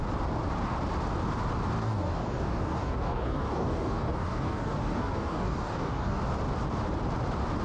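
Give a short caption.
Steady driving noise of a car cruising on a two-lane highway: tyre roar and wind rushing over the microphone, even throughout, with no change in speed.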